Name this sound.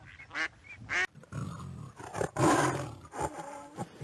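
goose; tiger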